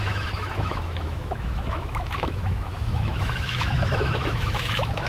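Steady low hum of a boat on open water, with wind and water noise over it and a few faint scattered clicks.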